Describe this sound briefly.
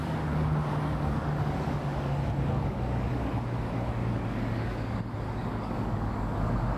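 Steady road traffic noise from cars and buses driving along a multi-lane road: a continuous rush of tyres and engines with a low engine hum underneath.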